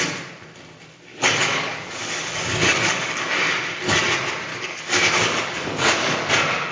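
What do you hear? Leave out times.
Electroacoustic sound of a performance for sound costume.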